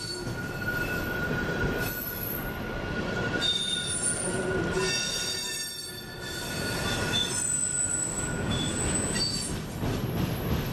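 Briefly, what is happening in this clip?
Freight train of hopper cars rolling across a steel trestle: a steady rumble and clatter of wheels on the bridge, with thin, high wheel squeals coming and going.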